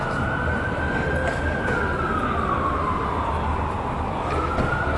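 Emergency vehicle siren in a slow wail: the pitch holds high, falls gradually over a few seconds, then climbs again near the end, over a low steady traffic hum.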